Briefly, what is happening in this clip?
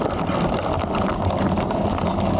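Mountain bike rattling and clattering down a rough dirt trail, heard through a camera mounted on the bike: a heavy rumble of knobby tyres on the ground with frequent sharp knocks from the frame, chain and suspension over bumps.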